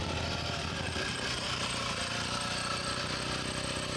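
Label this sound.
motorcycle engine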